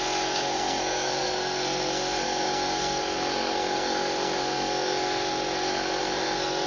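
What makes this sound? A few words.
spray gun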